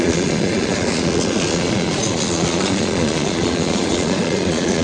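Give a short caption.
A freight train hauled by a VL11 electric locomotive rolling past at close range.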